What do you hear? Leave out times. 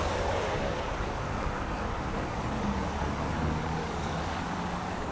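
Road-traffic ambience.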